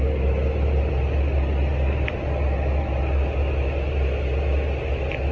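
Steady, loud low rumble with a hiss from the machinery around a parked Boeing 787-9 at its cargo hold, with two brief faint chirps.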